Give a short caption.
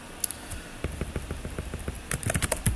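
Typing on a computer keyboard.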